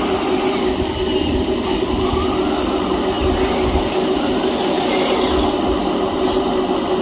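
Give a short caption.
Small electric motors and gearing of a radio-controlled construction model running, a steady whine with a rasping, scraping edge and some pitch changes as the motor speed varies.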